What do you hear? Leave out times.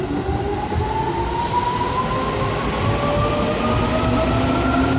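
Seibu 2000-series electric commuter train pulling out and accelerating: its traction motors whine in several tones that climb steadily in pitch. Wheel-on-rail rumble builds as the cars run past.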